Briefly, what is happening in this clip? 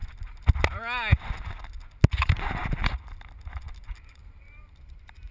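Low, steady rumble of wind buffeting the camera's microphone as the boat runs.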